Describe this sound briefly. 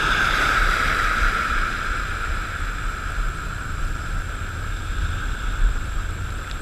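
Steady wash of shallow seawater around the wading angler.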